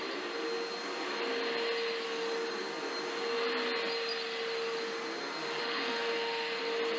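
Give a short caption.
Upright vacuum cleaner running steadily as it is pushed over carpet, a constant motor sound with a steady mid-pitched hum and a faint high whine.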